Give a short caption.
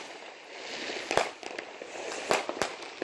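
Fireworks going off.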